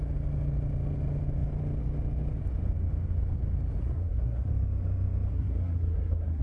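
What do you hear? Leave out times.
KTM 1290 Super Adventure S's V-twin engine running while under way, over a steady rush of wind noise. The engine pitch shifts several times.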